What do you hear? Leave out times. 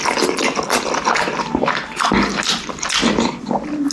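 Close-up slurping of thukpa noodle soup.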